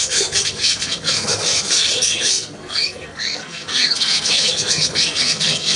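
A flock of budgerigars chattering: many fast, scratchy chirps and warbles overlapping, thinning briefly about three seconds in.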